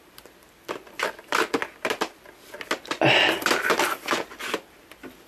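Plastic DVD cases being handled at a packed shelf: one case slid back in among the others and the next pulled out. It comes as a run of short clicks and scrapes starting about half a second in, busiest around the middle.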